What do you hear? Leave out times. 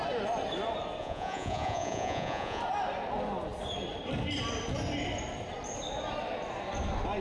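A basketball being dribbled and bouncing on a hardwood gym floor, with sneakers squeaking and players and spectators calling out, all echoing in a large hall.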